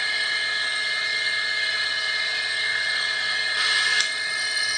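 Milling machine spindle running a Wohlhaupter boring head that is boring out an aluminium hand wheel with a sharp, highly positive insert: a steady high-pitched whine, a little louder for a moment about four seconds in.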